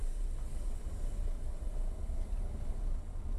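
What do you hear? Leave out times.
Car driving along a road, a steady low rumble of tyre, engine and wind noise heard from inside the moving car.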